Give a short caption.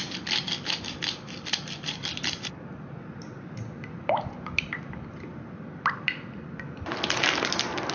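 Wooden spoon stirring a sauce in a glass measuring cup.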